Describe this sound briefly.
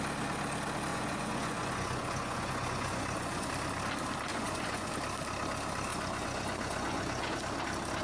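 Vintage Fiat crawler bulldozer's diesel engine running steadily.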